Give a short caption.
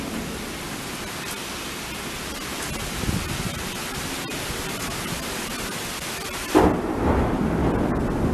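Thunderstorm: a steady hiss.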